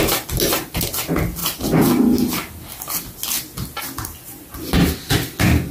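Hands patting and pressing a ball of yeast dough flat on a granite countertop: a run of soft, sticky slaps and taps, busiest at the start and again in the last two seconds.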